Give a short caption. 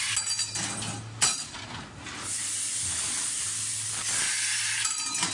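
Laser pipe cutting machine cutting thin-walled metal tube.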